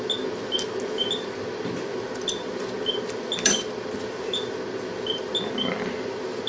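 Short high beeps about twice a second from a surgical patient monitor, slightly uneven in spacing and shifting a little in pitch, over a steady low hum. There are a couple of faint clicks in the middle.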